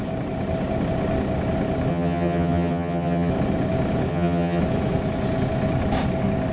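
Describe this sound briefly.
Mercedes-Benz Citaro O530 bus's OM906hLA six-cylinder diesel heard from inside the bus.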